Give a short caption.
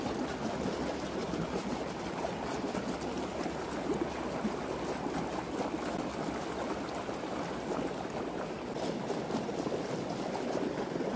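Shallow creek water rushing and splashing over stones close by, a steady churning flow.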